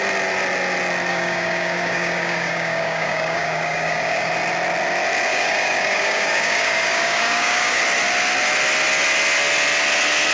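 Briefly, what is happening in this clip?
Racing sportbike engine running hard.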